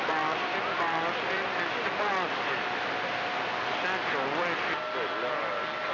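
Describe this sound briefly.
Widebanded Cobra 2000 base-station CB radio receiving skip on channel 28: loud static hiss with faint, garbled overlapping voices of distant stations. Steady whistling tones from clashing carriers come and go.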